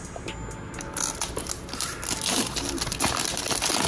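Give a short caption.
Wrapper of a basketball trading-card pack crinkling and tearing as it is pulled open by hand.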